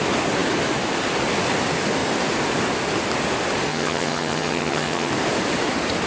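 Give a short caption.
Muddy floodwater of a river in spate rushing past, a loud steady rush of water.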